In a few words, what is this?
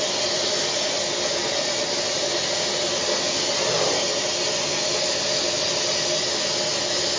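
dental suction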